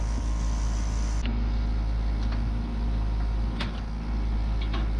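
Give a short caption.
Air-Flo central air conditioner's outdoor condensing unit running close by: the steady hum of its compressor and condenser fan.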